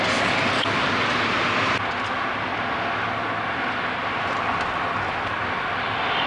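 Steady road and engine noise heard from inside a car's cabin at highway speed, with one short, sharp high chirp about half a second in. The noise drops slightly and changes character a little over one and a half seconds in.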